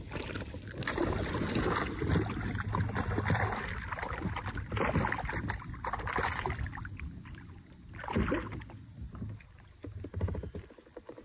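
Hooked bass thrashing and splashing at the surface beside a kayak as it is reeled in, with one loud splash about eight seconds in as it comes out of the water.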